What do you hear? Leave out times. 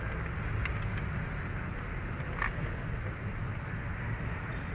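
Steady low rumble and hiss of background noise, with a few light metallic clicks as the automatic transmission oil pan bolts are turned in by hand.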